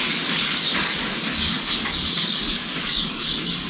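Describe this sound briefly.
Many small birds chirping in a steady chorus.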